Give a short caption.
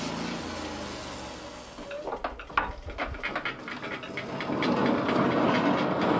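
Norwood LumberMate LM29 portable band sawmill running, its engine humming steadily as the band blade cuts through a log.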